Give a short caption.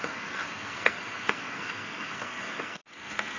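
Tempeh cubes frying in a pan: a steady sizzle with scattered small pops and clicks.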